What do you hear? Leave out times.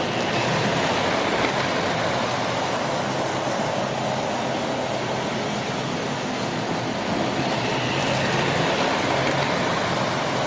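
OO-gauge model trains running on a double-track layout: a steady whir and rumble of small electric motors and wheels on the rails.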